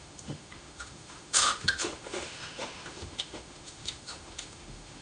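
A child crunching and chewing a mix of spicy snack chips (Takis, Flaming Hot Cheetos and Funyuns). One sharp crunch comes a little under one and a half seconds in, followed by a quick run of smaller crunches and then scattered faint ones.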